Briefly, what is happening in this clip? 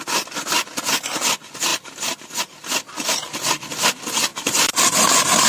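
Raw minced chicken being mixed in a bowl with cornflour and spices.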